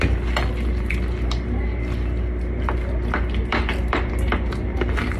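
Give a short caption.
A spatula stirring a thick, creamy dip mixture in a metal skillet, with irregular clicks and knocks as it strikes the pan. A steady low hum sits underneath.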